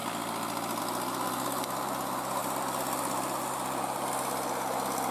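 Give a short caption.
Mahindra tractor's diesel engine running steadily under load as the cage-wheeled tractor works through deep paddy mud.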